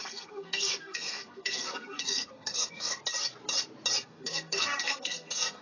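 Metal spoon scraping and clinking against a large metal wok, scooping cooked laing out into a plastic container in quick repeated strokes, roughly three a second.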